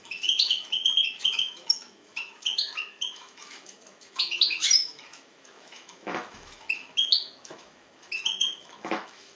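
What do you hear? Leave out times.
European goldfinch singing.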